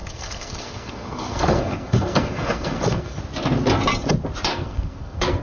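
A metal catalytic-converter shield plate being handled against a car's underside: scattered knocks, clicks and scrapes over a steady low rumble.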